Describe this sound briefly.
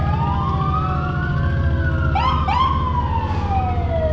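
Emergency-vehicle sirens wailing, several at once, with slow rises and long falls in pitch, over a steady low engine rumble.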